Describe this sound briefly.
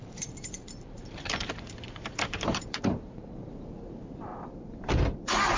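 Keys jangling and clicking at a Ford Ranger pickup's driver door.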